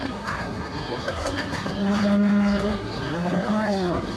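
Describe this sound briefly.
Cattle mooing, several held calls one after another.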